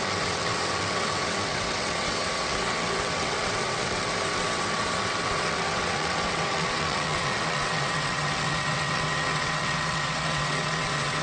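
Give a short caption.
Coltri MCH 6 electric high-pressure breathing-air compressor running steadily as it fills a scuba cylinder.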